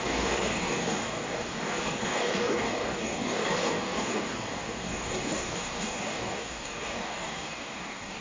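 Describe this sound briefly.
Taiwan Railways EMU3000 electric multiple unit accelerating out of an underground station.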